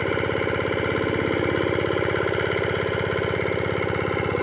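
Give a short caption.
Diesel engine running steadily, driving a dewatering pump.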